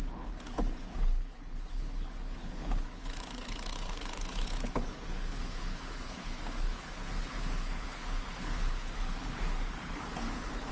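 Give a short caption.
Riding noise of a bicycle picked up by a handlebar-mounted GoPro HERO11 with its wind reduction switched off: a heavy, steady low rumble of wind and road vibration under a hiss of tyre and air noise, with a few sharp clicks or rattles from the bike.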